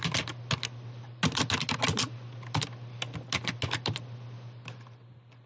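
Computer keyboard being typed on in short, quick runs of keystrokes with pauses between runs, as a shell command is entered. A steady low hum runs underneath.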